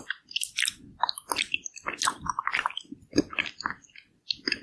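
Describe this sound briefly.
Close-miked eating of a frozen ice cream bar.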